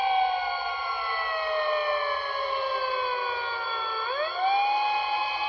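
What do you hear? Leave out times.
A siren wailing.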